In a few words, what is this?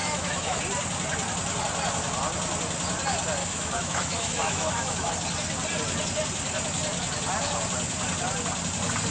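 truck engine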